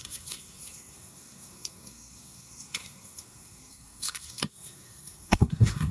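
Scattered light metal clicks and clinks of a steel screwgate carabiner against a climbing bolt hanger as it is worked loose and unclipped after a pull test. A few heavier knocks and handling thumps come about five and a half seconds in, then the sound cuts off suddenly.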